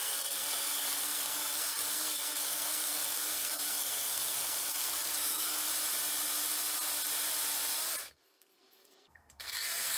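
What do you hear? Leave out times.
Dewalt 20V MAX XR cordless chainsaw cutting through a thick rhododendron branch, its electric motor and chain whining under load. It runs in separate spells on the trigger: two short ones.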